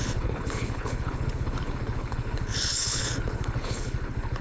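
Motorcycle engine running at a steady cruising speed, its exhaust pulsing evenly, under wind and road noise; a short hiss about three seconds in.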